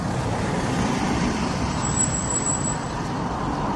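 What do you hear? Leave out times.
Road traffic.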